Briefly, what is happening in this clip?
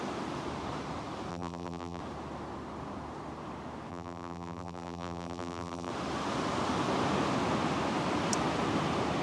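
Ocean surf washing onto a sandy beach.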